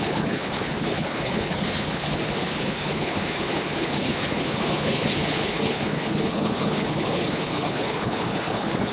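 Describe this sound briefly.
Steady rain falling and dripping on the pavement and the bus terminal's canopy.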